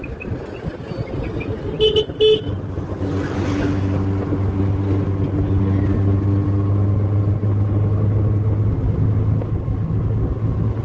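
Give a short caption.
Auto rickshaw's engine running in traffic, its pitch dropping and rising a few times.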